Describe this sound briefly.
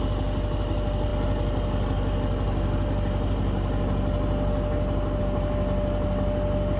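Scania R500 V8 truck engine running steadily at a constant speed.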